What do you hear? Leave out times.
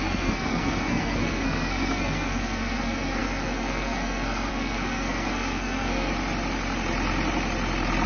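JCB 3DX backhoe loader's diesel engine running steadily while the backhoe arm digs soil.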